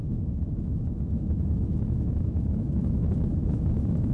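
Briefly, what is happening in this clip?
Airbus A330's jet engines heard from inside the cabin, spooling up to takeoff thrust.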